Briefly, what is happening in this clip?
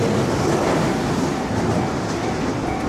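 Japanese railway level-crossing bell ringing in a fast, repeating two-tone ding.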